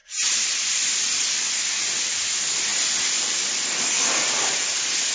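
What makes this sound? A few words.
sandblaster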